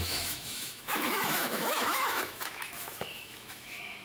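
The zipper of a Bowers & Wilkins headphone carrying case being pulled open around the case, loudest for about a second and a half starting about a second in.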